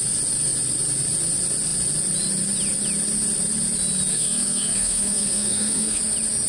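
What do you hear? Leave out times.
Shallow forest stream running over rocks, an even rushing of water under a steady high-pitched drone.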